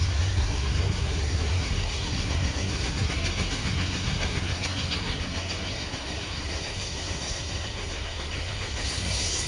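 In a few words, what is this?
freight train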